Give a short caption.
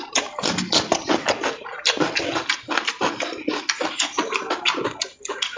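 Close-up mouth sounds of a man eating curry-soaked rice by hand: wet chewing and lip-smacking, with many quick sharp clicks.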